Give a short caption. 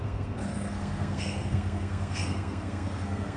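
Street ambience.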